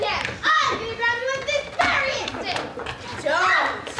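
Children's voices, high-pitched, with some drawn-out vowels.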